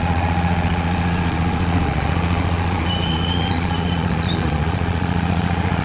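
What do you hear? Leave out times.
Tractor engine running steadily, with a steady higher tone above the engine note.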